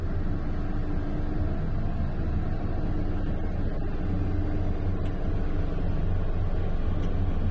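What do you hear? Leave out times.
Heavy diesel engine of a large wheel loader running under load with a deep, steady drone.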